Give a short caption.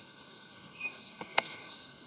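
Steady high-pitched drone of insects.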